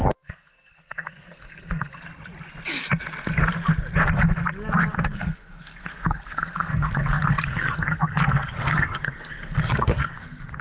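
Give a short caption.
Sea water sloshing and splashing right against an action camera held at the surface.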